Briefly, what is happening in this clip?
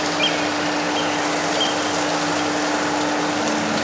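A cruise ship's steady low hum carrying across the water under a steady outdoor hiss.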